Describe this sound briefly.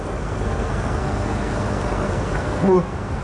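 Steady background noise: a low hum under an even rushing haze.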